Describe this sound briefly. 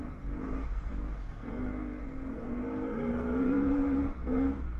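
Dirt bike engine revving up and down over and over as the bike is ridden up a dirt trail, heard from a helmet-mounted camera, with low wind rumble on the microphone and some clatter from the bike.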